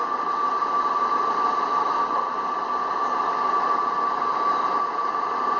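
Wheel loaders running steadily, a constant mechanical noise with a steady high whine through it.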